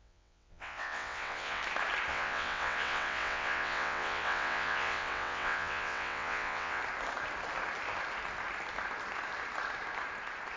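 Audience applauding, starting suddenly about half a second in, holding steady and tapering off near the end.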